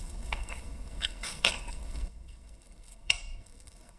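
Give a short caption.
Metal spoon clinking and scraping against a glass jar as thick soybean paste is scooped and packed into it, in scattered knocks and scrapes.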